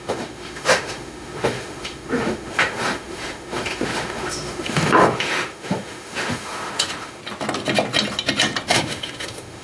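Metal parts clinking and knocking as a small engine's steel muffler and its bolts are handled and fitted, with one loud clank about four and a half seconds in and a run of quick light metallic clicks near the end.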